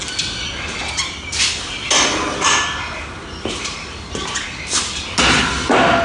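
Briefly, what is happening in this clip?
A quiet garage gym with scattered footsteps and small knocks on a concrete floor.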